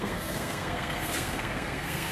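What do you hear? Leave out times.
Steady background noise.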